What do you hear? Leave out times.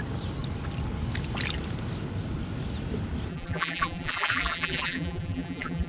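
Shallow water splashing and trickling.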